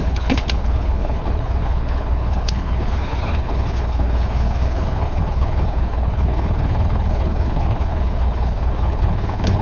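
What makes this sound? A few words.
boat engine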